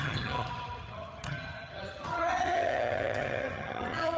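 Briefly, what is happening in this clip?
Players shouting and cheering in a large, echoing gym, with a basketball bouncing on the hardwood floor.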